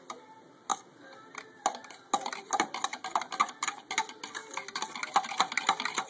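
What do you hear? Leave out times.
A drink being stirred briskly in a clear plastic cup of ice water, with fast clicking and rattling against the cup.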